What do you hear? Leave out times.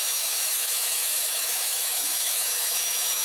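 Electric angle grinder running without a break, its disc grinding a thin metal folding-knife part clamped in a bench vise. It gives a steady high whine over a harsh grinding hiss.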